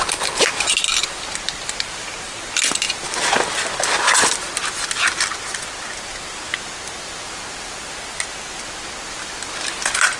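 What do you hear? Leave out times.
Small battery LED camping lanterns and a flat LED light being handled: clusters of light clicks, rattles and taps with quiet pauses between, a few sharp single clicks standing out.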